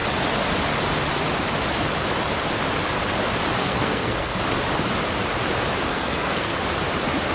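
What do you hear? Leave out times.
Floodwater rushing steadily through a swollen creek, a continuous noise of turbulent water.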